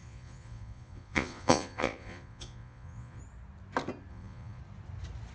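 A few sharp clinks and knocks of small steel steering-column parts, ball bearings and races, being picked up and set down. The loudest comes a little under two seconds in, with a last one about four seconds in.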